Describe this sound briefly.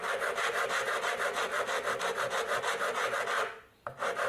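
A fine-toothed blade worked by hand back and forth on a wooden hammer handle, cutting the wood in fast, even strokes.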